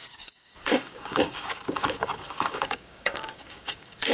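Oscillating multi-tool running with a high, steady whine as it cuts the strengthening ribs of a plastic ammo box lid, stopping about half a second in. Then come a string of sharp clicks and taps as hands handle the hard plastic lid.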